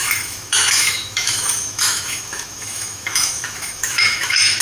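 Metal spoon clinking and scraping against a sugar container while sugar is spooned into a mixing bowl: a string of light, irregular taps with a short ring, the loudest near the end.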